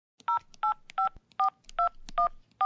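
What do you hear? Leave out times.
Phone keypad dialling: seven short two-tone touch-tone (DTMF) beeps in quick succession.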